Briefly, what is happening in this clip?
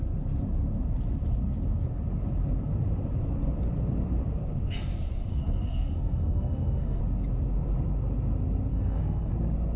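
Intercity coach running at steady speed, heard from inside the passenger cabin: a constant low rumble of engine and road noise, with a few brief clicks and rattles from the cabin.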